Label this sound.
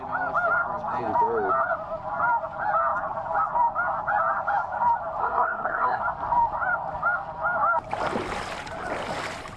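snow geese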